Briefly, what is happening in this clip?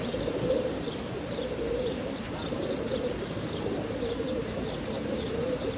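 A chorus of many racing pigeons cooing together inside the crates of a transport truck, a steady dense murmur, with short high chirps of small birds scattered over it.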